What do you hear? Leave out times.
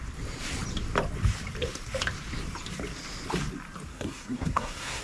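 Small waves lapping and slapping against a small boat's hull, with scattered faint taps and clicks over a low, uneven rumble.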